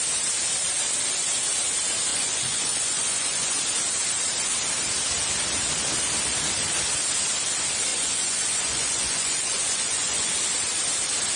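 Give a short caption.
Plasma torch of a CNC plasma cutting table cutting steel sheet: a loud, steady, high-pitched hiss that never breaks.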